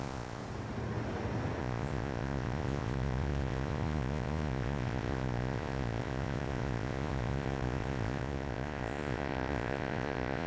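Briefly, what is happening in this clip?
Outdoor traffic noise.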